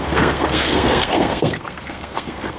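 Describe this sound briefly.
People eating close to the microphone: chewing, with chopsticks and a spoon clicking and scraping against ceramic bowls in irregular short clicks.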